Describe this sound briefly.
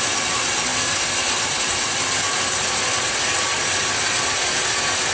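Large band sawmill cutting lengthwise through a thick log: the band blade runs through the wood with a steady, dense rasping noise over the hum of the drive motor and wheels.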